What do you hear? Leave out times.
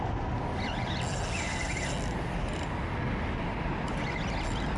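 Steady low rumble of traffic on the road bridge overhead, mixed with wind on the microphone.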